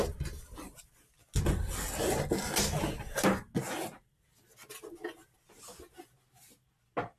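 Shrink-wrapped hobby boxes being slid out of a cardboard case and set down in stacks: cardboard and plastic wrap scraping and rustling, loudest in a long stretch early on, then a few short thuds as boxes are put down near the end.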